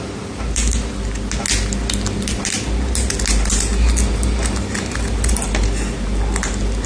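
Quaker parrot cracking and husking a sunflower seed in its beak: a run of irregular sharp clicks and cracks that starts about half a second in.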